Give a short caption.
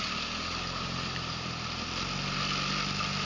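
Outboard jet motor on an inflatable boat running under load up a shallow rapid, its note rising and falling as the throttle changes, over the rush of water along the hull.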